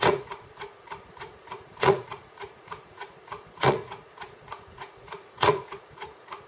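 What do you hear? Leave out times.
1954 Junghans Trivox mechanical alarm clock ticking quickly and steadily.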